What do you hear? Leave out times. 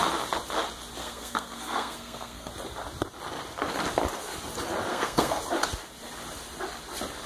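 Jiu-jitsu sparring in gis on foam mats: cotton gi cloth rustling and scuffing as the grapplers grip and shift, with scattered sharp knocks and thumps of bodies and limbs on the mats, coming and going irregularly.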